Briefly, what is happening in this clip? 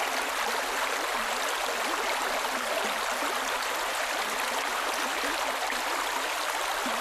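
Creek water flowing over rocks with gurgles, a steady, even rush.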